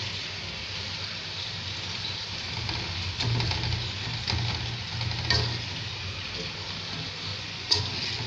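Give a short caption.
Fuchka puris deep-frying in hot oil in a wok, a steady sizzling hiss. A few sharp clicks come over it, most likely the wire-mesh skimmer knocking the pan.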